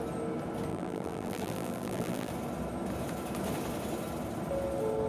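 Interior running noise of a BYD electric bus under way: a steady rumble of road and tyre noise with a faint whine.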